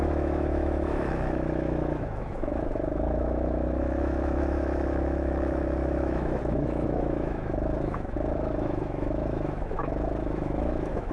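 Honda SL230's single-cylinder four-stroke engine running under way through an aftermarket muffler, on a carburettor re-jetted to suit it. The engine note shifts a few times as the throttle is eased and opened again, with a few sharp ticks in the second half.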